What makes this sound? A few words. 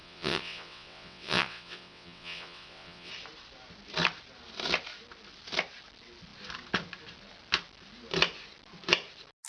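knife chopping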